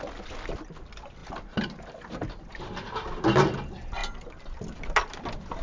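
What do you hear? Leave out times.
Scattered knocks, clunks and rustles of gear being handled and footsteps on a floatplane's aluminium float.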